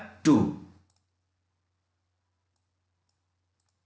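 A man's voice for about the first second, then near silence with a few very faint clicks.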